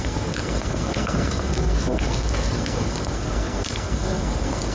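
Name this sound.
seaweed snack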